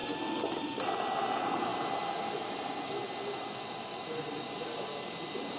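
TIG welding arc from a Miller Dynasty 200DX on DC straight polarity at about 125–130 amps, laying the root pass on a 4130 chrome moly pipe saddle joint. A steady hiss with a faint hum, which sets in sharply about a second in and then holds steady.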